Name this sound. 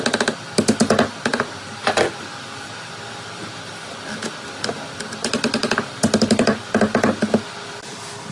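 hammer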